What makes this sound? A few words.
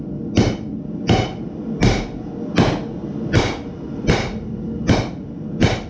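hammer and anvil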